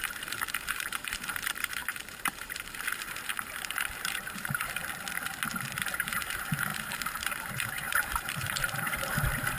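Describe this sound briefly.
Underwater ambience recorded by a camera in a waterproof housing: a steady crackle of small clicks with a few dull thumps.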